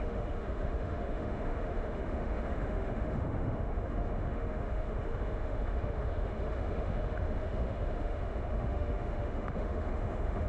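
Fat-tire e-bike cruising at about 25 mph on throttle only: a steady low rumble of wind and tyres on pavement, with a faint steady whine from the 1000 W hub motor.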